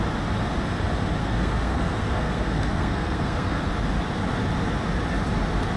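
Steady cabin noise inside an airliner on its landing approach: engine and rushing airflow sound, heaviest in the low range, with no change in level.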